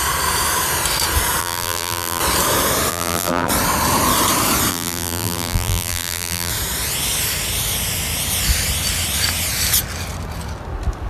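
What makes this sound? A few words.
spray can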